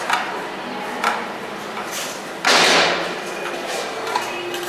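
Handling noises at a lab bench: a few light clicks and knocks, and one loud, sudden rushing noise about half a second long a little past the middle.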